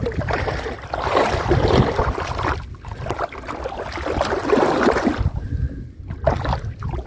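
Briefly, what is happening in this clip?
Shallow muddy water splashing and sloshing in irregular surges as hands grab at a fish that thrashes in it.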